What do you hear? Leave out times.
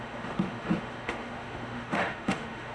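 Sharp clicks and knocks from a USB flash drive being fitted into the side USB port of a desktop speaker while the speaker is handled.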